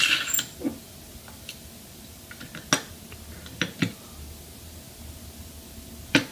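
Glass bottle knocking and clinking against the metal and rollers of a bottle-cutting jig as it is handled and set in place. A brief sliding scrape of the cutter carriage at the start, then scattered sharp knocks, the loudest two close together near the end.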